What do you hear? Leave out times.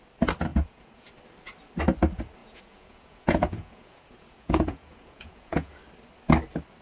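Chisels and screwdrivers being slotted one by one into a wooden wall-mounted tool rack: a string of short knocks and taps, some in quick pairs or threes, with pauses between.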